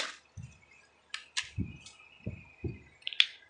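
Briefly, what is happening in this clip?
Rubber examination gloves being peeled off the hands, with several sharp snaps at irregular moments and some dull knocks from handling.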